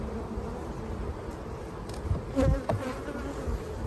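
Honey bees from an opened hive buzzing in a steady hum, with one brief thump partway through.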